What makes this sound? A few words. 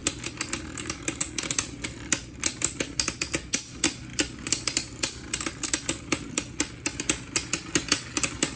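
spinning top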